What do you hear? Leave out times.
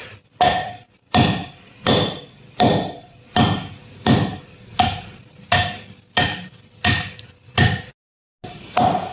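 Wooden pestle pounding dry liquorice root sticks in a stone mortar (kundi-danda), crushing the woody root.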